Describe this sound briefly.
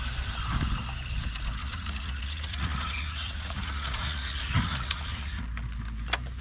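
Spinning fishing reel being cranked, its gears whirring and clicking as line is wound in.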